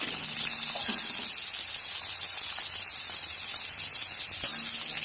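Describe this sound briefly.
Small onions frying in hot oil with mustard seeds in a steel kadai: a steady sizzle.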